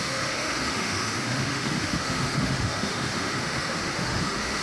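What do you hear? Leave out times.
Multi-spindle automatic bar lathe running steadily while it machines parts, a continuous mechanical running noise with coolant splashing over the tooling.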